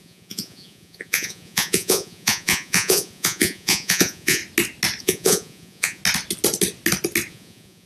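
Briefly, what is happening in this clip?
Typing on a computer keyboard.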